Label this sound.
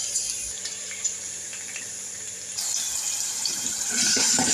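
frying onion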